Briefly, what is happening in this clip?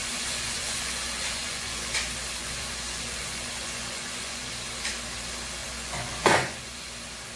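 Shrimp and onions sizzling in oil in a pot, a steady hiss broken by a few sharp pops and clicks.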